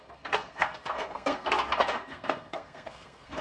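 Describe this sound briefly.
Metal wiper linkage rods clattering and scraping against the sheet-steel windscreen frame of a Toyota Land Cruiser as the wiper mechanism is pulled out through the frame.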